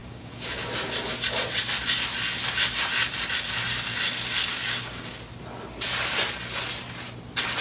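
Fingers scrubbing shampoo into wet hair and scalp: a rapid rustling rub that comes in a few stretches with brief pauses between.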